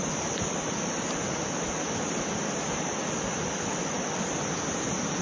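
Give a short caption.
Insects droning steadily at one high pitch over an even background hiss.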